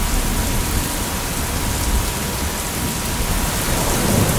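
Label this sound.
thunderstorm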